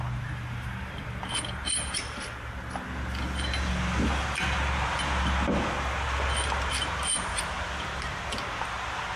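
Scattered sharp metallic clicks and clinks from a caliper wind-back tool being turned by hand to screw a rear brake caliper piston back in, over a low steady hum.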